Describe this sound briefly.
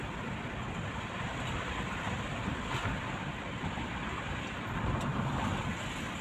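Steady road and engine noise inside the cabin of a moving car.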